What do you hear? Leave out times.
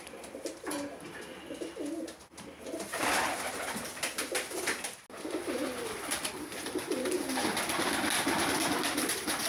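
Domestic pigeons cooing over and over in a loft.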